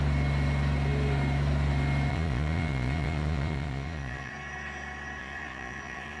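Kubota BX23S compact tractor's three-cylinder diesel engine running steadily, powering its backhoe as it digs a trench. About four seconds in, the sound drops suddenly to a quieter, thinner engine hum.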